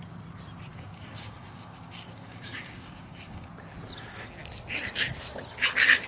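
Boston terrier puppies playing and giving a cluster of short, high-pitched cries in the last two seconds; before that, only faint background.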